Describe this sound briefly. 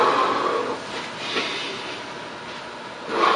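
A man breathing deeply and forcefully in time with a repeated stretch.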